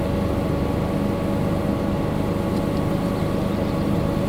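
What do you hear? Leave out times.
Steady engine noise.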